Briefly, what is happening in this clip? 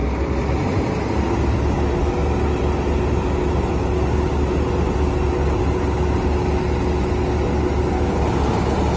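Massey Ferguson 241 tractor's diesel engine running steadily.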